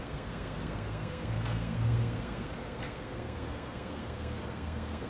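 Steady hiss and low hum of a quiet room recording, with a faint steady tone, a brief low swell about one and a half seconds in and a couple of faint clicks.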